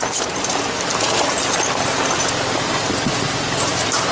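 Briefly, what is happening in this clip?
A bunch of keys jangling and clicking in a hand, in short scattered bursts.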